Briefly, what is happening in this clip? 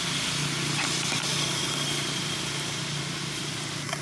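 Dry leaf litter crackling with a few scattered clicks as monkeys shift and eat on it, over a steady low hum.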